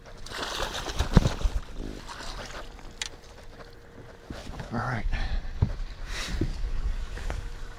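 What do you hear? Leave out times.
Handling noise on a fishing boat's deck while a caught largemouth bass is unhooked from a crankbait: scattered knocks, clicks and rustling, with heavier low bumps a few times. A faint steady hum runs underneath most of the time.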